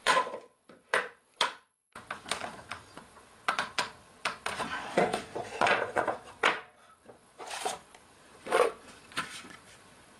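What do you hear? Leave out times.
Hammer blows on a hoop driver, knocking the steel hoops down onto a small cherry-wood barrel to tighten the staves: irregular wood-and-metal knocks, some coming in quick pairs, a few ringing briefly.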